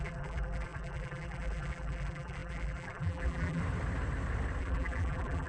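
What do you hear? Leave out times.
1999 GMC 3500's 6.5 turbo diesel and drivetrain running as the pickup drives, heard from under the truck together with tyre and road noise.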